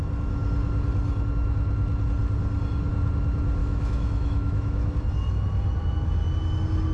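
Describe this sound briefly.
EMD SD40-3 diesel-electric locomotive under way, a steady low rumble of its two-stroke diesel engine mixed with wheels running on the rails.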